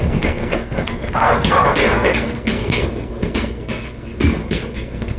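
Small dogs' claws ticking on a hardwood floor as they move about, with one sharper click about two and a half seconds in.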